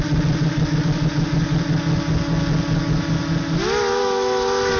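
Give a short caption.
HK 250 mini-H quadcopter's electric motors and propellers whining steadily, the pitch wavering with throttle.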